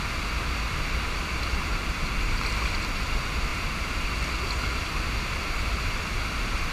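Steady hiss of river water running past, with a low wind rumble on the microphone.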